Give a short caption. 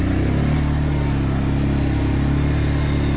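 Kawasaki KVF 750 Brute Force ATV's V-twin engine running under way, its pitch rising and falling again and again as the throttle is opened and eased off.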